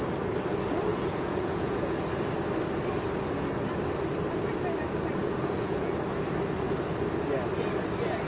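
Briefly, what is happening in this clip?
Steady hum of ship machinery, heard on an open deck, with faint indistinct voices now and then.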